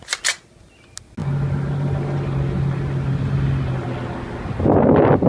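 Helicopter flying overhead: a steady droning hum that starts about a second in, after two sharp clicks. Near the end it gives way to a short, loud rush of noise.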